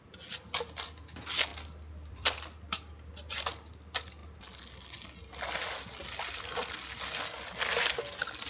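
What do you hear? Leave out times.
Cooking and food preparation with utensils and dishes: irregular clinks and knocks.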